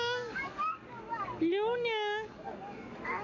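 A toddler's high-pitched wordless babbling: a few drawn-out calls, each rising and then sliding down in pitch, with short gaps between them.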